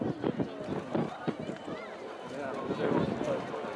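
Distant aerial firework shells bursting, a quick series of sharp reports in the first half, mixed with the voices of spectators talking nearby.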